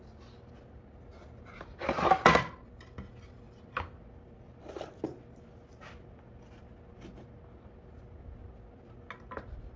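Wooden drawer-box boards being handled and laid on a table: a loud clatter of wood knocking and sliding on wood about two seconds in, then scattered lighter knocks and taps.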